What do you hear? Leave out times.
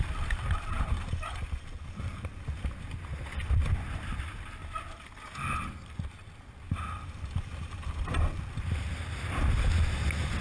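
Mountain bike ridden fast down a dirt trail, heard from a helmet camera: a steady low rumble of wind on the microphone and tyres on dirt, broken by frequent knocks and rattles as the bike hits bumps.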